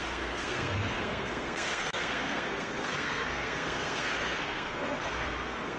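Hockey game in play: a steady scraping hiss, with a few knocks of sticks and puck.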